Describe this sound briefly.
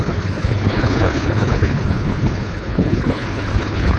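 Fish tug engine running on open water, mixed with wind and water noise.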